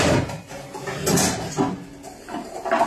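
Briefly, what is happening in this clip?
Metal pots and pans clanking and clattering as they are taken out of a low kitchen cupboard and set down on a tiled floor. The sound comes in about eight short rounds of clatter with brief quiet gaps between them.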